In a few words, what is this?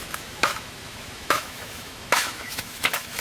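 machete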